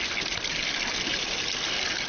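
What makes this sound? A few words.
knife chopping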